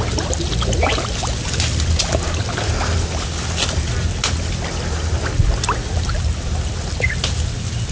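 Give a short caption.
Muddy river water sloshing and splashing as a gill net is hauled through it by someone wading, with netted fish thrashing at the surface.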